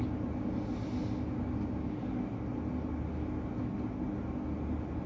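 A steady, low mechanical hum, with a faint brief rustle about half a second in.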